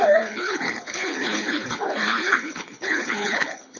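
A dog whining in a string of short calls, its pitch wavering up and down.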